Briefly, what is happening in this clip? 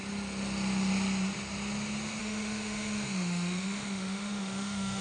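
John Deere pulling tractor's diesel engine running flat out under load as it drags the weight sled.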